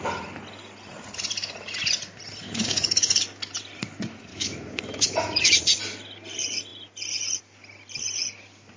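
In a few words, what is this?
budgerigar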